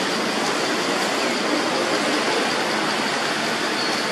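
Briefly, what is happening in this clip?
Steady, even rushing hiss of outdoor background noise, with a faint steady high-pitched tone over it and a few faint short chirps.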